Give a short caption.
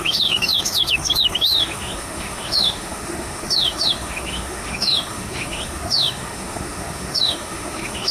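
Kecial kuning, a white-eye, singing: short, high chirps that slide downward, some single and some in fast tumbling runs, over a steady high hiss.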